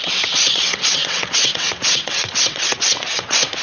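Blue plastic hand balloon pump worked in quick strokes, a rasping rush of air about twice a second as it inflates a balloon.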